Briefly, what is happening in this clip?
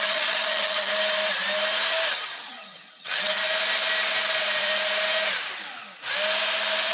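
Band saw running and cutting through a micarta handle slab, a steady motor hum with the hiss of the blade in the cut. It stops and starts several times, each time trailing off with a falling whine.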